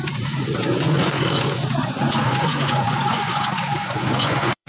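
A steady low engine-like hum with scattered sharp metallic clicks as a wrench turns a bolt on a radiator's steel frame. The sound drops out abruptly for a moment near the end.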